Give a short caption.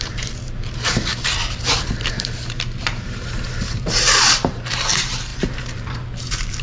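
Masking tape ripped off the roll in short rips, four of them loud, with plastic masking sheet crinkling and rustling in between, over a steady low hum.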